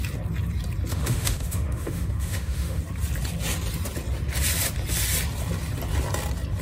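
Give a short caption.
A man chewing a big bite of double cheeseburger with his mouth closed: faint soft wet crackles.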